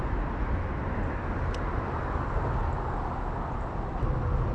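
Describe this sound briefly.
Steady outdoor rumble of road traffic from a nearby highway bridge, mixed with a low, fluctuating wind rumble.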